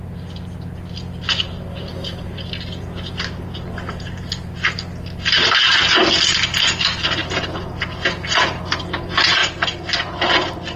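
Crackly rustling and many sharp clicks picked up through a Ring doorbell camera's microphone, starting loud about halfway in, after a stretch of faint hiss and a few ticks.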